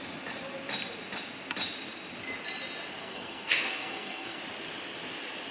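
A handful of sharp metallic knocks and clinks, the loudest about three seconds in, over steady workshop noise.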